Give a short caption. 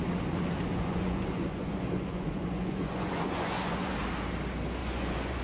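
A four-wheel-drive vehicle's engine running steadily as it fords a river, with water rushing and splashing against the front.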